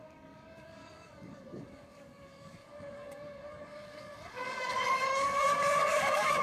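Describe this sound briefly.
Radio-controlled speedboat's motor running flat out with a steady high whine.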